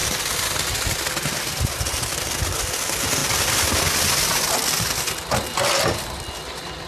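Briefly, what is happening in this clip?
Wet concrete pouring out of a crane-hung concrete skip as its gate is opened.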